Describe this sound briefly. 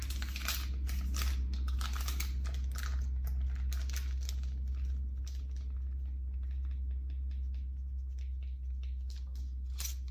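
Plastic packaging crinkling and rustling in the hands, with many short sharp crackles, while pork is seasoned for marinating.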